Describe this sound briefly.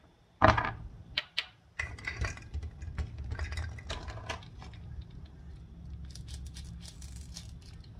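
Toy play-food pieces and a wooden toy knife clicking and tapping against a wooden cutting board as the toy fruit is handled, pressed together and cut apart.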